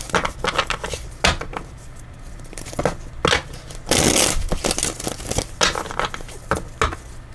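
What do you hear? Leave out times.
A tarot deck being shuffled by hand: the cards rustle and slap together in irregular bursts.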